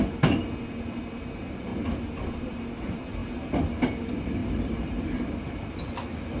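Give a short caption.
Interior running sound of a Hankyu 6300 series train car slowing into a station: a steady rumble and hum, with wheels clicking over rail joints at irregular intervals.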